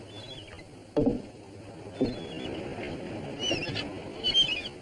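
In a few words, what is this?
thumps, bird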